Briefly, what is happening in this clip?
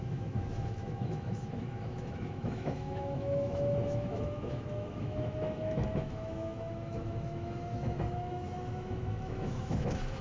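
Inside a moving electric commuter train.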